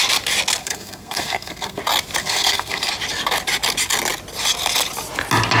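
Scissors snipping through paper in short, irregular cuts, with paper rustling as the cut-out is turned in the hands. A sharper knock near the end as the scissors are put down on the wooden table.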